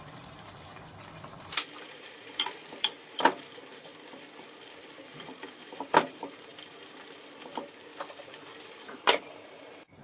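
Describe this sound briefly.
Food sizzling in a pan, stirred with a metal utensil that clinks and scrapes against the pan in sharp, irregular strikes.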